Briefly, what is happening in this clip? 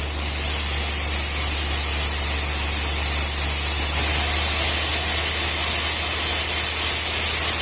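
Large band sawmill running steadily, a loud low hum under a steady high hiss.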